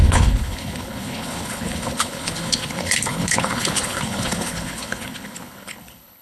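Eggs being cracked into a hot frying pan: a faint liquid sizzle with a few sharp clicks and taps of shell on the pan. The sound fades out to silence near the end.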